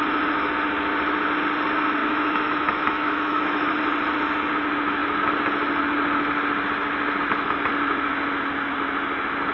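Electric stand mixer running at a steady speed, its twin dough hooks turning soft brioche dough in a plastic bowl: a constant motor hum with a steady whine.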